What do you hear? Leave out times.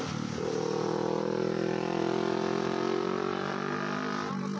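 Sport motorcycle passing close at speed.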